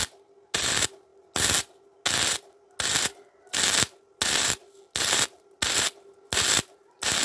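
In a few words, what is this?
MIG welder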